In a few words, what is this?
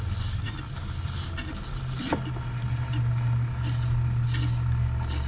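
tape reel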